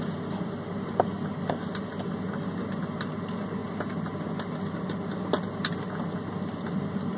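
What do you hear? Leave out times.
Compost and a plastic tub being handled: scattered small clicks and rustles.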